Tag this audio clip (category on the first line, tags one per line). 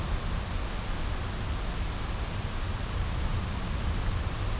Soundscapes > Nature
meadow
raspberry-pi